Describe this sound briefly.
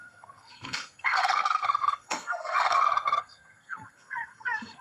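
Domestic tom turkeys gobbling over and over in fast rattling bouts.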